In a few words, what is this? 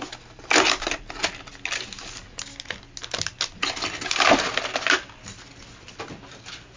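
card pack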